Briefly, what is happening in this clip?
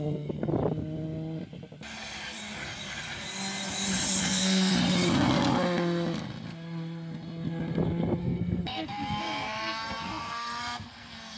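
Rally cars driven hard past the spectator, engines revving up and dropping back again and again through gear changes. The sound jumps abruptly a few times as one car gives way to the next.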